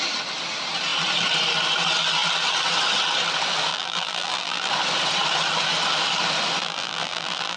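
Dapol N gauge HST model train running on its track: a faint, steady hiss-like running noise of its motor and wheels on the rails, growing louder about a second in as it draws near.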